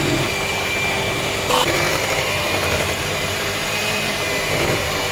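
Electric hand mixer running steadily, its two beaters whirring through thick spinach cake batter in a plastic bowl.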